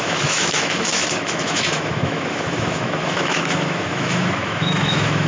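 Plastic garment packaging crinkling and rustling in irregular bursts as a folded t-shirt is handled and unwrapped, over a steady low hum.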